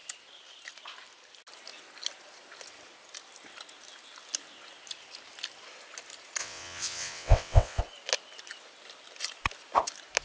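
Eating sounds: chewing and lip-smacking on grilled rabbit meat eaten by hand, a scatter of small sharp clicks. Three low thumps come about seven and a half seconds in, and a loud low rumble just before the end.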